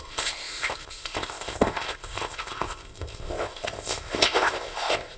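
Long latex twisting balloons squeaking and rubbing as they are handled and twisted, a scattered series of short squeaks and crinkly rubs.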